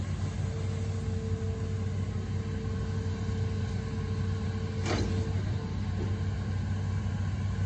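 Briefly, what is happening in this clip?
Hitachi Zaxis 210F amphibious excavator's diesel engine running steadily under working load while it digs and swings, with a steady low hum and a few sharp knocks spread through.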